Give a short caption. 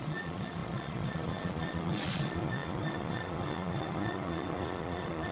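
GB Railfreight Class 66 diesel locomotive passing slowly alongside the platform, its EMD two-stroke V12 engine running with a low drone and a steady high whine over it, growing louder as the locomotive draws level.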